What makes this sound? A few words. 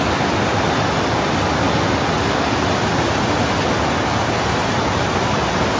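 rushing water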